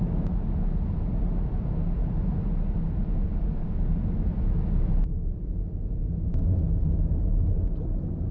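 Steady low rumble of a car's tyres and engine while driving at speed, heard from inside the cabin. About halfway through, the higher hiss cuts off suddenly while the low rumble goes on.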